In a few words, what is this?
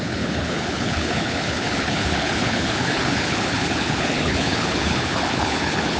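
ocean surf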